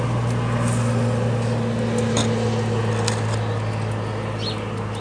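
A steady low mechanical hum that swells slightly and then eases off a little, with two short high bird chirps near the end.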